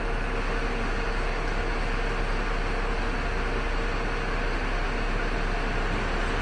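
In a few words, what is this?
machine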